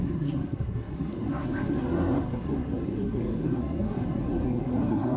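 Street traffic: motor vehicle engines running close by, with an engine rising in pitch as a vehicle speeds up about one and a half seconds in and again near the end.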